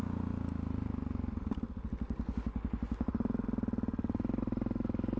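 Supermoto motorcycle engine running while riding, heard from a helmet camera. About one and a half seconds in, the individual exhaust pulses stand out as a rapid, even beat for a second or so, then the engine settles back to a steadier note.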